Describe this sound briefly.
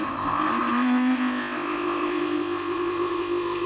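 Honda CBR600 F2's inline-four engine running at steady cruising revs.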